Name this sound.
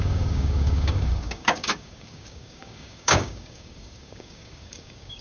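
car door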